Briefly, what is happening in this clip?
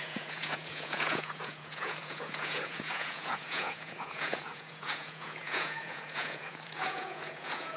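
Footsteps of a person walking through dry, short pasture grass: a run of soft, uneven crunching steps.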